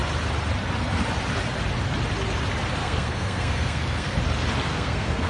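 Steady low rumble of a harbour ferry's engine as it comes in to the pier, under a constant hiss of wind and water.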